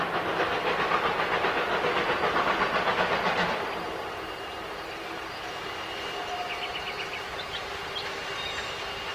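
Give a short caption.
Steam locomotive hauling a train past.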